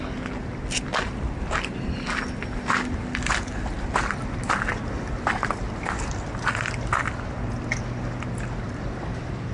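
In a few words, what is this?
footsteps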